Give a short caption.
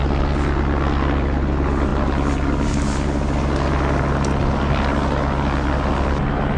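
Helicopter hovering low, its rotor and turbine a continuous drone.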